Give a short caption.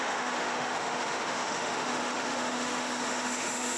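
English Electric Class 40 diesel locomotive 40145 approaching and running past with its train of coaches.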